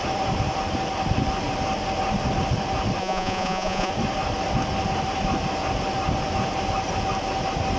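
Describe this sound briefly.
Conventional milling machine taking a face-milling cut across a metal block at a slow feed rate. The cutter makes a steady, rough cutting noise with a constant high whine running through it.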